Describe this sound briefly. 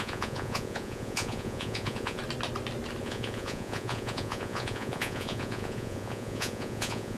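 Typing on a computer keyboard.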